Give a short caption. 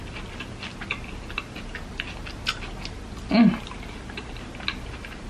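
Close-miked chewing and mouth sounds of someone eating a burrito bowl, with small scattered clicks of a fork in the bowl.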